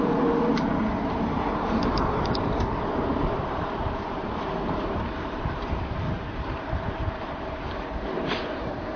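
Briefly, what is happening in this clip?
Wind rushing over a chest-mounted camera's microphone with tyre noise while an electric bike rides along a road, under a steady hum.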